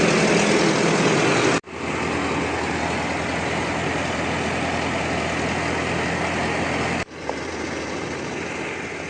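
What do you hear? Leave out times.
Rice mill running steadily while milling palay: a constant engine drone under a loud whirring rush, as milled rice streams out of the chute.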